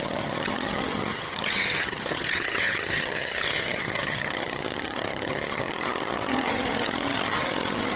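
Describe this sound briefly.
Motocross dirt bike engine running hard under the rider, its pitch rising and falling with the throttle, over a steady rush of wind noise.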